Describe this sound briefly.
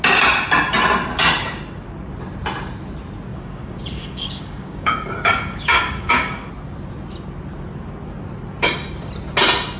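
Ceramic plates and bowls clinking and knocking against each other as they are lifted out of a cupboard and set down, in several short clusters of clatter.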